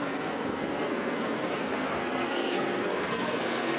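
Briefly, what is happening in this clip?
NASCAR Nationwide Series stock cars' V8 engines running at speed as a steady, even drone, picked up by the TV broadcast's trackside microphones.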